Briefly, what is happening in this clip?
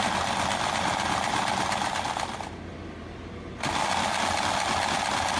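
Tabletop mechanical horse racing game running, its drive mechanism making a steady, fast buzzing rattle as the horses advance.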